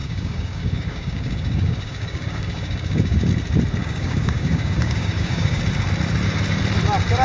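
Several dual-sport motorcycles, among them a Honda Africa Twin, running downhill toward the listener, their engines getting steadily louder as they approach.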